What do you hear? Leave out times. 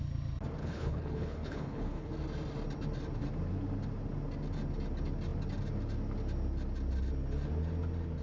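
ATV engine running while being driven, its pitch rising and falling as the throttle changes.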